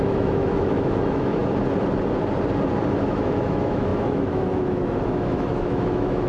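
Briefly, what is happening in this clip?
Steady drone of a semi truck's diesel engine and road noise inside the cab while cruising at highway speed.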